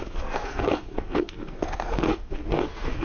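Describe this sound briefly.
Hard crushed ice being bitten and chewed close to a clip-on microphone: a rapid, continuous run of sharp crunching cracks.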